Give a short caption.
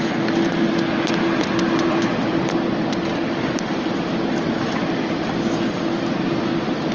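A steady mechanical hum at one pitch over a constant rushing noise.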